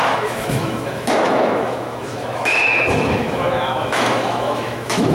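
Baseballs smacking into catchers' mitts: sharp pops about every two seconds, echoing in a large indoor hall. A brief high beep sounds about two and a half seconds in.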